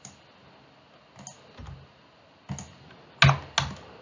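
Computer keyboard keys and mouse buttons clicking: scattered single clicks, the two loudest close together about three and a half seconds in.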